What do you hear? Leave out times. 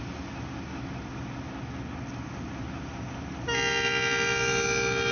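Steady low rumble of diesel locomotives.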